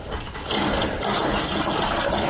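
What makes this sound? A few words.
liquid pouring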